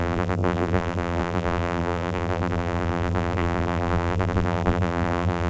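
Steady hiss and low hum of an old optical film soundtrack, with a few faint scattered ticks.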